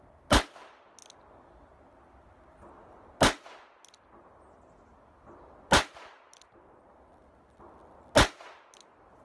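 Four .22LR shots from a Charter Arms Pathfinder revolver loaded with Blazer rounds and fired single action, each a sharp crack, about two and a half seconds apart.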